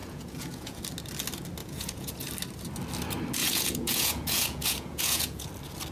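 Brown packaging paper rustling and crinkling as fringed strips are wrapped and squeezed round a small twig, in irregular handling sounds that are busiest in the middle.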